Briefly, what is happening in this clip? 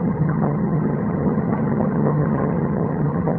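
Steady hum and hiss of an old, muffled church service recording, with scattered faint knocks and shuffles of a congregation moving about.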